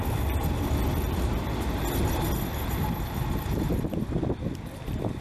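Articulated low-floor tram passing at street level, a steady rumble mixed with road traffic. The high hiss thins out about three and a half seconds in.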